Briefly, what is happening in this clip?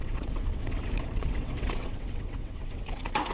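Mountain bike riding down a rough dirt singletrack: tyres running over roots and rocks, with the bike clattering and rattling over a steady low rumble.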